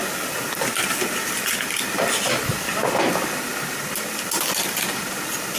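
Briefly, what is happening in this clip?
Tri-ang or Lima OO-gauge model wagons running on the layout, their small wheels clicking and clattering irregularly over rail joints and points.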